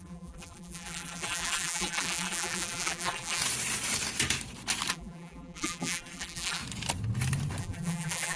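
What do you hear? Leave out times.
A crinkly plastic nori package being snipped open with scissors and handled, with the crisp dried nori sheets pulled out of it. It is a run of crackling and crinkling, with many sharp clicks and a few short pauses.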